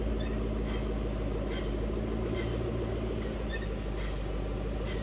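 2010 Mustang GT's 4.6-litre V8 running, driving a raised rear wheel, with a steady hum and a rhythmic swish about once a second. The rear axle is bent from a hard impact, which causes a vibration at all speeds.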